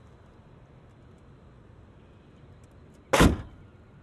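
The hood of a 1973 Mercedes-Benz 450SEL (W116) is slammed shut: one heavy, solid thud a little over three seconds in. It closes like a bank vault.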